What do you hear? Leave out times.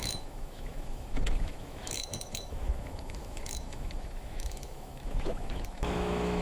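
Knocks and short rattling bursts from handling a spinning rod, reel and paddle in a plastic kayak.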